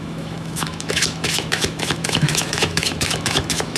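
A deck of tarot cards being shuffled by hand: a rapid, irregular run of soft card flicks and slaps that starts under a second in.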